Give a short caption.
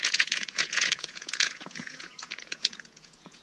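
A plastic food packet crinkling as it is handled.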